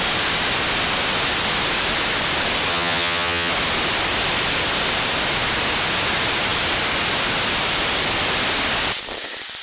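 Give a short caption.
Loud, even static hiss from a narrow-FM receiver tuned to the ISS downlink on 145.800 MHz.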